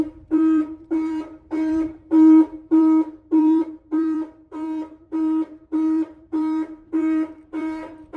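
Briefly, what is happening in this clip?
Car alarm sounding through the truck's horn.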